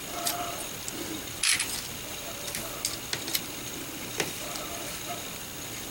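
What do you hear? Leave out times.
Small hard LEGO plastic pieces clicking and tapping as they are handled and fitted.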